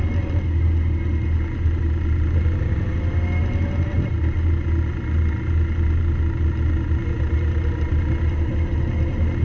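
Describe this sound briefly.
Motorcycle engine running at low road speed, heard from on the bike.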